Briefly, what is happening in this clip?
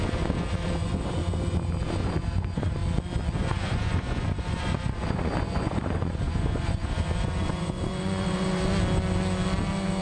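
DJI Phantom quadcopter's motors and propellers buzzing close to the camera mounted on it.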